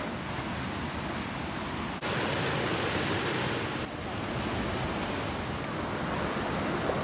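Rushing water of a rocky jungle stream, a steady loud hiss. It jumps louder abruptly about two seconds in and eases off somewhat near the end.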